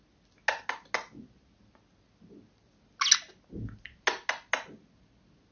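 A budgerigar husking seeds with its beak, making sharp, crisp clicks in quick bunches: three about a second in, then four more between about three and five seconds in. A soft low thump comes around four seconds in.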